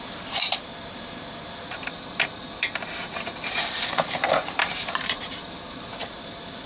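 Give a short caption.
Scattered small clicks and taps of hands and tools handling a replacement electrolytic capacitor and soldering it into a circuit board.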